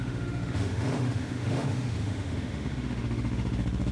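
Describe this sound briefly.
2015 Kawasaki Ninja 300's parallel-twin engine running through an aftermarket Yoshimura carbon slip-on muffler.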